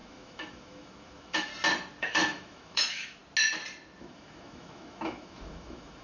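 A spoon scraping and knocking on a plate as paste is scraped off it into a wok: a handful of short scrapes about half a second apart, loudest one and a half to three and a half seconds in, with a lighter one before and after.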